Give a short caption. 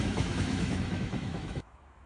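Several EWS Class 66 diesel locomotives, coupled together, passing close by.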